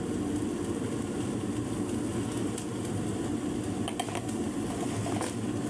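Chicken breasts cooking in a cast-iron skillet over a gas burner: a steady low rush with a few scattered faint ticks.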